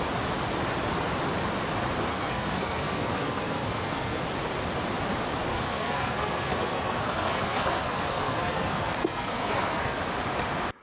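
Steady, even rushing noise with a few faint rustles, cutting off abruptly near the end.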